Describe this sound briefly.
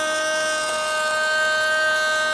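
Table-mounted router starting up, its whine rising to a steady pitch.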